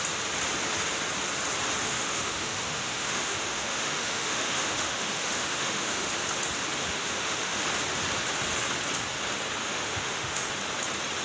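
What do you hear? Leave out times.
Steady heavy rain.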